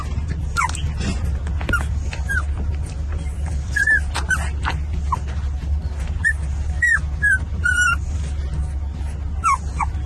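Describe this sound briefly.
Very young puppies whimpering while they nurse: many short, high squeaks, most falling in pitch, scattered throughout, with a few sharp clicks.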